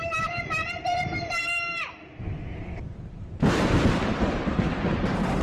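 A child's high voice calling out in long, drawn-out words, ending about one and a half seconds in. After a short lull, a sudden loud boom hits about three and a half seconds in and rolls on as a heavy rumble.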